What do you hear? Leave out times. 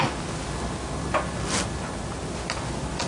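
Sheets of paper being handled in a quiet room: a few faint, sharp clicks and a soft rustle.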